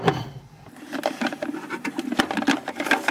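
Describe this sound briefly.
Plastic water-softener cartridge housing being screwed by hand onto its head: a quick, uneven run of small plastic clicks and scrapes as the threaded blue ring turns.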